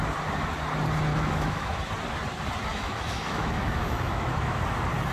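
City road traffic: a steady low rumble and hiss, with a low hum that swells briefly about a second in.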